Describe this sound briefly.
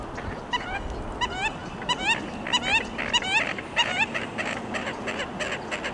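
Waterfowl calling.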